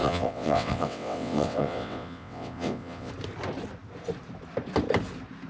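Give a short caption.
Scattered clicks, taps and rustles of hands working on a car's pedal and its cable under the dashboard.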